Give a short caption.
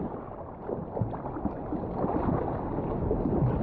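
Ocean surf washing continuously, with wind rushing over the microphone.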